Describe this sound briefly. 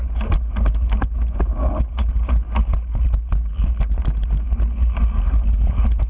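Wind buffeting a GoPro's microphone on a mountain bike riding down a dirt singletrack: a loud, steady low rumble, with constant small clicks and rattles from the bike and tyres over the trail.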